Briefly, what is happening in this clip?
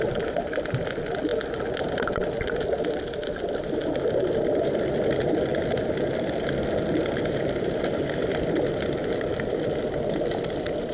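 Underwater noise heard through an action camera's waterproof housing: a steady muffled hiss of moving water with many scattered clicks and small knocks.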